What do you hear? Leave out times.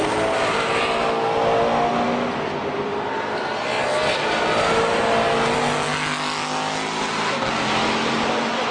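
Several V8 touring race cars running through a chicane, their engine notes overlapping and rising and falling as they brake, change gear and accelerate.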